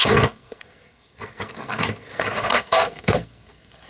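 Clear plastic insert tray of a trading-card collection box being lifted out and handled: a loud scrape about a quarter second in, then a run of shorter rustles and clicks through the middle.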